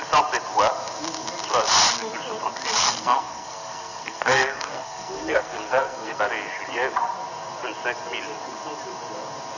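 Speech: a voice reading aloud in French, over a steady hum and hiss.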